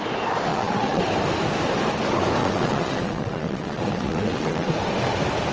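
Sea surf washing and breaking steadily against the shoreline rocks.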